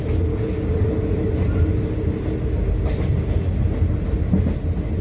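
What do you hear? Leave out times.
Passenger train running steadily at speed, heard from an open coach window: a continuous low rumble of wheels on the rails with faint, scattered clicks.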